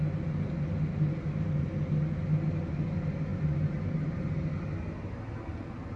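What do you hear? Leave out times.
Puris frying in hot oil in a kadhai.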